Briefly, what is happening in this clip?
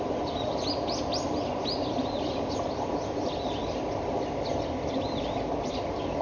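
Outdoor ambience: small birds chirping over a steady low background din.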